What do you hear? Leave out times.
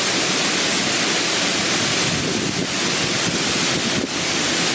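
Rushing water running with a steady, unbroken roar.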